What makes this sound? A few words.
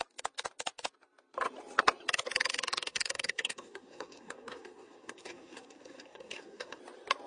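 hand tools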